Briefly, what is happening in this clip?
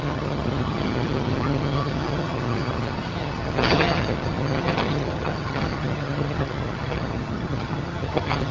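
Street-works ambience: a vehicle engine running steadily.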